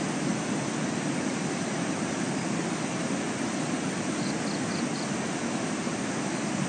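Steady, unbroken rushing noise, with a faint high steady buzz above it and four quick faint ticks about four seconds in.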